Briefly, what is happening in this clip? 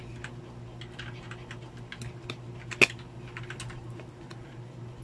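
Small scattered clicks and taps of a metal pry tool, tweezers and fingertips working on a smartphone's mainboard and its connectors.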